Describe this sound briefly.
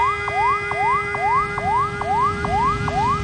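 A military helicopter's rotors and engines running as it comes in to land.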